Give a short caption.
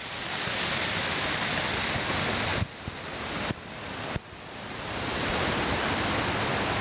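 Waterfall close up: a sheet of water pouring over a ledge and crashing into whitewater, a loud, steady rush heard right beside the falling water.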